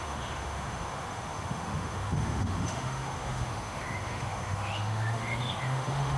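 Open-air ambience with a steady wash of wind noise and small birds chirping several times, mostly in the second half. A couple of dull knocks come about two seconds in, and a low hum rises slightly in pitch over the last few seconds.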